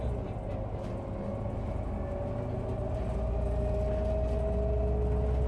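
Irisbus Citelis 18 articulated bus heard from inside while under way: a steady low engine drone with a whine from its Voith automatic gearbox that rises slowly in pitch as the bus gathers speed.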